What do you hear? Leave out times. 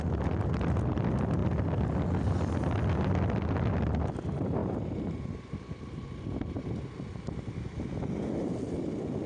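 Wind buffeting the microphone of a phone held on a moving motorcycle, over the rush of the ride.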